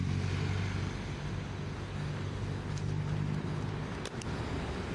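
Street traffic: motor vehicle engines running with a steady low hum. There are a few sharp clicks about four seconds in.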